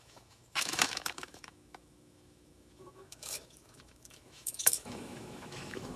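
Crinkling and rustling in a quick run of short strokes about a second in, then a few sharp clicks near the end followed by a soft steady hiss.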